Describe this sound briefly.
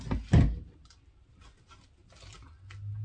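Craft materials handled on a tabletop.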